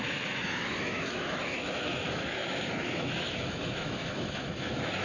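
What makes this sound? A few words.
gas torch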